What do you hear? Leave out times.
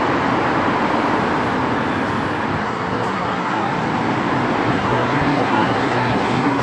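Steady road traffic passing alongside.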